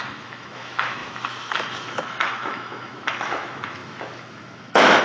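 Fireworks going off: a string of sharp pops and cracks, then a much louder bang about five seconds in that fades out slowly.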